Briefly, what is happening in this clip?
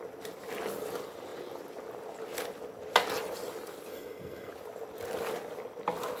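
Wooden spatula stirring and tossing raw bok choy leaves through a pork stir-fry in a stainless steel pot: scraping and leafy rustling.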